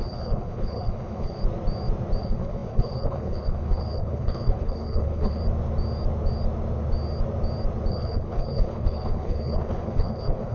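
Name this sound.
insect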